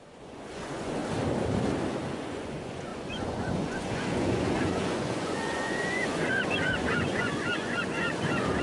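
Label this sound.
ocean waves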